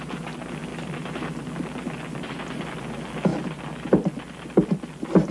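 Flames crackling, then four heavy boot steps on a wooden floor, a little over half a second apart, starting about three seconds in.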